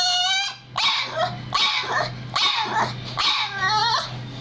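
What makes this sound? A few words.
dog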